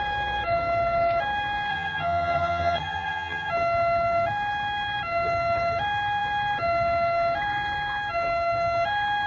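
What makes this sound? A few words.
level crossing alarm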